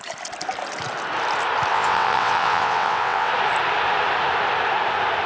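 Ice cubes clinking into a drinking glass, then liquid poured steadily into the glass over them. The pour fades out just before the end.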